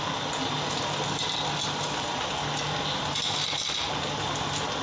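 Fried cashews and raisins sprinkled by hand over cooked biryani rice in a pot: a few short clusters of light clicks and rustles over a faint steady hiss.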